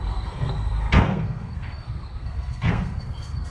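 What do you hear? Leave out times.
Crawler bulldozer at work: its diesel engine runs steadily under a thin, steady high squeal from the steel tracks.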